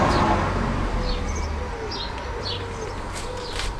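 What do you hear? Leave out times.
A pigeon cooing over and over, with small birds chirping, and now and then a sharp metallic click from a spanner on the carburettor nut.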